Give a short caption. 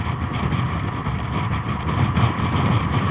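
Vintage motorcycle engine running steadily at road speed, heard from on board a moving motorcycle, with a constant rush of wind and road noise.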